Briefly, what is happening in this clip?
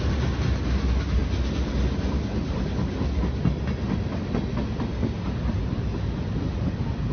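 Freight cars of a mixed freight train rolling past at speed: a steady low rumble with wheels clacking over the rail joints.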